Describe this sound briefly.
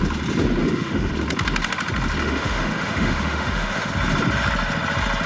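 Single-cylinder diesel engine of a two-wheel walking tractor, a Kubota RT120, chugging steadily with a pulsing low thud while it pulls a straw rake through a harvested rice field.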